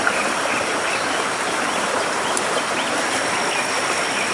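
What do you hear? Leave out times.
Shallow stream water running and trickling steadily over rocks.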